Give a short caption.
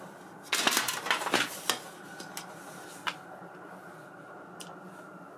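Small metal parts of a round baitcasting reel clicking and clinking as it is taken apart and the pieces are set down on a wooden bench.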